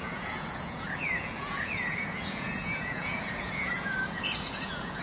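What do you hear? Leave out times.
Several small birds chirping and singing busily, over a steady low hum.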